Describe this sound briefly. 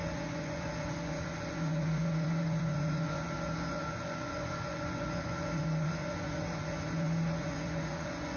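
CNC vertical milling machine cutting a metal block with an end mill under flood coolant: a steady spindle and cutting tone with coolant spray hiss.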